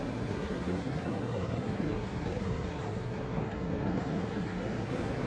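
Ocean surf breaking on a sandy beach, with wind buffeting the microphone: a steady, deep rushing noise.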